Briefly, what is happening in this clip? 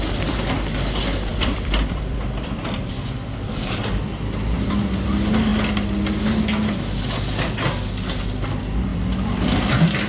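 Doosan DX140W wheeled excavator's diesel engine running steadily while its hydraulic crusher jaws squeeze concrete off scrap rebar.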